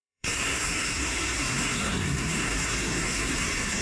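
Two-cavity linear PET bottle blowing machine running: a loud, steady mechanical and air noise with a low rumble, starting about half a second in.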